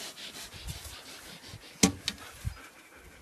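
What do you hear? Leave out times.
Huskies and a dog sled on snow.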